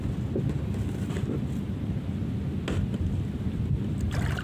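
Steady wind rumble on the microphone and water lapping against a small wooden boat's hull. A sharp knock about two and a half seconds in and a dull thump about a second later.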